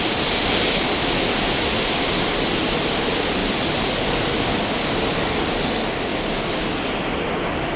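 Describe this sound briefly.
New York City R160 subway car running at speed through a tunnel, heard from inside the car: a steady rumble of wheels on rail.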